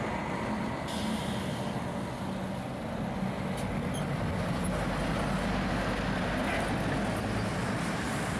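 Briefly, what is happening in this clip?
A large cab-over semi-truck hauling a race-car transporter trailer drives past close by, its diesel engine running steadily.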